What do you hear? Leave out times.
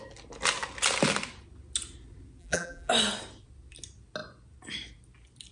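A person making a string of short, irregular mouth and throat sounds, small burps among them, with light clicks of food containers being handled.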